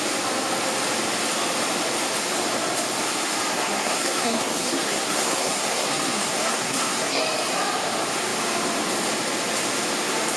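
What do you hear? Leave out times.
Indoor pool noise.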